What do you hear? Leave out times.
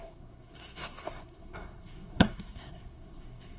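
Chef's knife chopping green onions and slicing an onion on a wooden cutting board.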